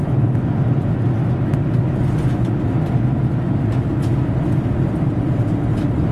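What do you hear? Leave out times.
Steady low rumble inside the cabin of an Airbus A350 taxiing after landing: wheels rolling on the taxiway and the Rolls-Royce Trent XWB engines at idle, with a few faint clicks.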